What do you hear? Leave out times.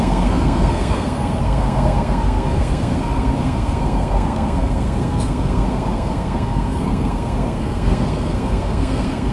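Autorack freight cars rolling past: a steady low rumble of steel wheels on the rails.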